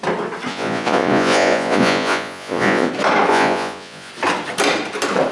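Plastic front bumper cover of a Hyundai Elantra scraping and knocking against the car's front end as it is pushed and worked into place, in a run of irregular rubs and sharp knocks.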